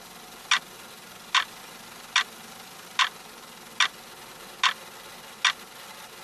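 Clock ticking: single sharp ticks, evenly spaced a little under a second apart, starting about half a second in, over a faint steady hiss.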